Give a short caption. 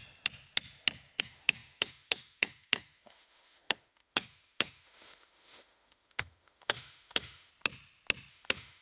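A hatchet hammering on the spine of a Wolfgangs W1 full-tang knife, metal on metal, driving the blade into a tree trunk.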